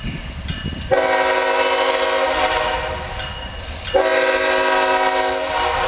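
Locomotive air horn on the CSX stack train sounding two long blasts, a steady chord of several tones. The first starts about a second in and lasts about two and a half seconds; the second, about a second and a half long, follows after a short gap. A low rumble from the approaching train runs underneath.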